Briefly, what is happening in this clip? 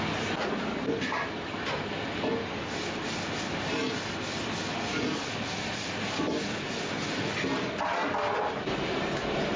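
Steady rushing noise of gas burners under steel pots, with scraping and light clatter of steel utensils.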